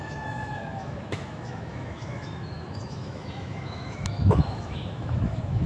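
Outdoor ambience with faint, scattered bird calls, and a knock followed by a short low rumble about four seconds in.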